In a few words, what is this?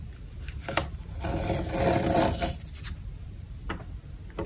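washi tape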